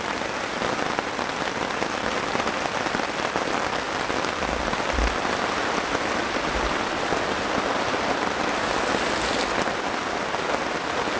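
Heavy rain pouring steadily, heard from under a tent's canvas, starting suddenly just after the start.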